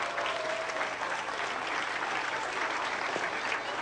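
Crowd applauding: many hands clapping together in a steady, dense patter.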